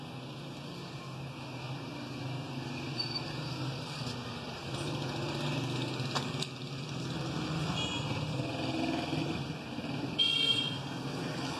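An engine running steadily with a low hum that grows louder about halfway through. Short horn toots sound about seven and a half and ten and a half seconds in.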